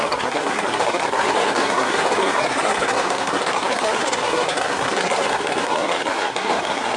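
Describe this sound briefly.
Steady rush of wind buffeting the microphone of a camera mounted on a motorcycle moving at road speed, mixed with the bike's road noise.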